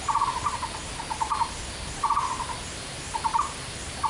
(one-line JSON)
{"title": "桃米生態村, 桃米里 - In the woods", "date": "2015-06-10 11:35:00", "description": "Frogs sound, Bird calls, In the woods\nZoom H2n MS+XY", "latitude": "23.94", "longitude": "120.92", "altitude": "525", "timezone": "Asia/Taipei"}